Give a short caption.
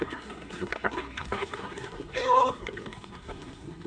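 A flock of meat chickens clucking and calling over one another.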